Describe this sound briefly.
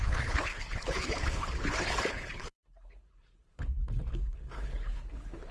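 Water sloshing and lapping around a stand-up paddleboard under paddle strokes, with wind rumbling on the board-mounted camera's microphone.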